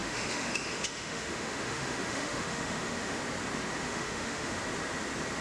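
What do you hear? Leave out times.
Steady whoosh of a sports hall's ventilation.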